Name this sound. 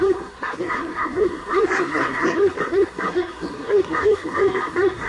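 dog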